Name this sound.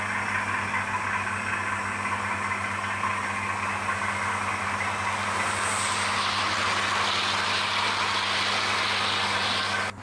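model train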